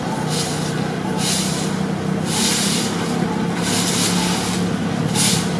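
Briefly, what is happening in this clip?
Outdoor ambience.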